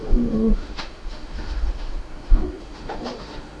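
A child's drawn-out hesitation hum, "uhhh", held on one pitch for under a second, then two brief, shorter hums, with a couple of sharp clicks in between.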